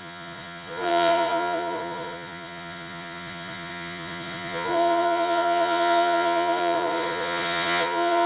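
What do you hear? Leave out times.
A diesel freight locomotive's air horn sounds three blasts, several notes at once.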